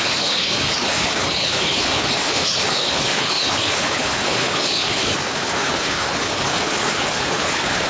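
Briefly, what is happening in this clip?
Steady rush of a small rocky stream tumbling over stones.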